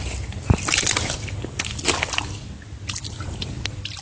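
Hands sloshing and squelching through shallow muddy water in irregular wet splashes, a child groping in the mud for fish by hand.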